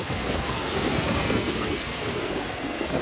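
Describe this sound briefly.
Ocean surf breaking and washing over a rocky shore, with wind gusting on the microphone.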